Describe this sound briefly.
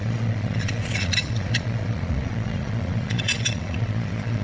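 Light metallic clinks of a steel wrench being handled and set against a steel hex cap.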